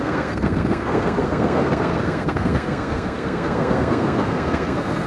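Wind buffeting the microphone of a camera on a moving motorcycle, a dense steady rumble with engine and road noise underneath.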